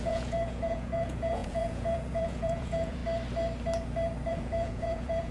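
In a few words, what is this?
anesthesia monitor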